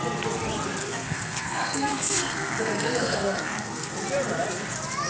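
Background voices of children and adults, quiet and without clear words, with a brief hiss about two seconds in.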